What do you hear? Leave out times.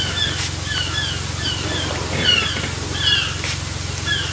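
Birds chirping: a string of short, high chirps, irregularly spaced, over a steady low hum.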